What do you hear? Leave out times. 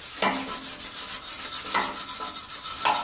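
Hand wire brush with steel bristles scrubbed rapidly back and forth on the steel of a grader blade, scraping off paint and dirt to leave clean metal for welding.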